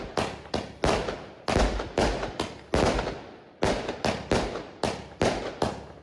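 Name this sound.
firework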